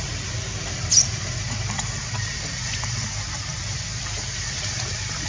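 A steady low rumble like an engine running, with a brief high squeak about a second in.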